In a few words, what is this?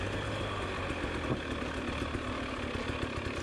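dirt bike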